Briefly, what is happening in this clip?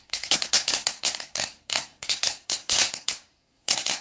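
Thumbs of Fury crackling fountain firework burning: a dense, rapid, continuous string of sharp crackling pops.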